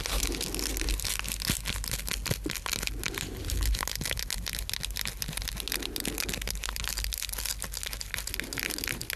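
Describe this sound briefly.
Shards of broken glass handled and rubbed together close to the microphones: a dense run of small clicks, ticks and crackles of glass on glass.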